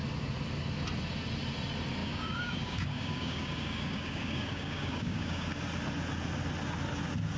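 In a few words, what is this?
dump truck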